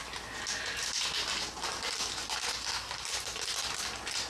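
Small clear plastic bag crinkling in short, irregular crackles as fingers work it open.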